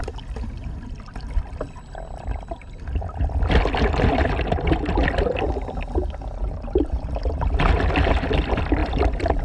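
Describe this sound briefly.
Underwater sound of scuba diving.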